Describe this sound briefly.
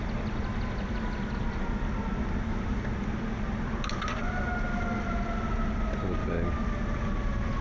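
Steady low rumble of outdoor background noise.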